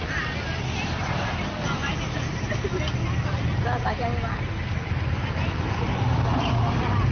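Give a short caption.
Road traffic passing close by.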